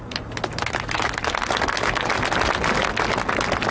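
Crowd applauding: a few scattered claps, then dense steady clapping from about a second in.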